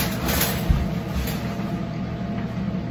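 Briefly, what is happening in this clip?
A few short rustles and scrapes of a person stretching and gripping a metal shower curtain rod, over a steady low hum.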